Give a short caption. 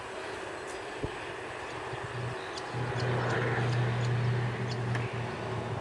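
2014 Dodge Grand Caravan's power liftgate closing.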